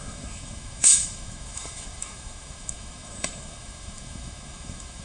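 Firewood in a small wood-burning camp stove pops once with a single sharp, loud crack about a second in. A faint click follows a couple of seconds later.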